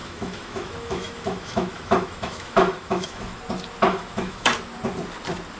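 Chicken being chopped into pieces with a knife on a cutting board, in steady blows about three a second.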